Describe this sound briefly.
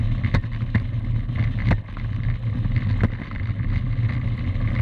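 A high-wing light aircraft's piston engine and propeller running steadily as the plane taxis: an even, low drone that holds its pitch throughout.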